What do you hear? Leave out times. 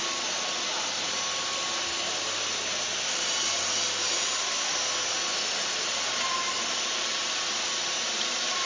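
Shop dust extractors running with a steady whine, with power-tool and wood-handling noise mixed in.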